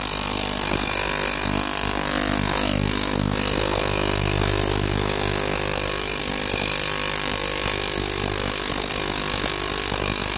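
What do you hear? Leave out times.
Ultrasonic cleaner running: a steady hum with many overtones under an even hiss from the water bath.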